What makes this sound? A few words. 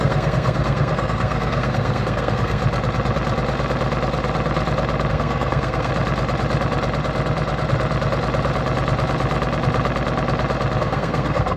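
sewing machine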